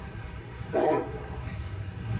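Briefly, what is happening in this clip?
Sounder commuter train's horn sounding four blasts for a street grade crossing, the third the longest, over a steady low rumble from the approaching train and traffic.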